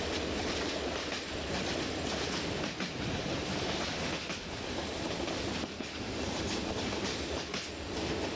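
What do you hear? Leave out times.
Diesel-electric locomotive (a General Motors–engined CFR class 65) hauling a passenger train, heard from its side window: a steady low engine drone over the rush and clickety-clack of the wheels.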